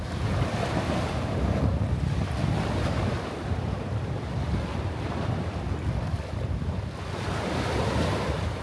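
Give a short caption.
Small waves breaking and washing up over a sandy beach.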